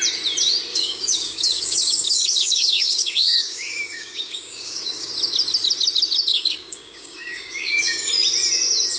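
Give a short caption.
Several small birds chirping and trilling in quick chattering runs, with short lulls, over a faint steady hum.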